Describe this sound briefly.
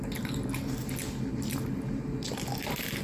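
Close-up chewing and biting of spicy noodles and pan-fried dumplings.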